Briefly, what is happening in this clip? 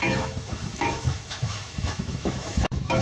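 Wooden spatula stirring and scraping semolina roasting in ghee in a non-stick kadhai.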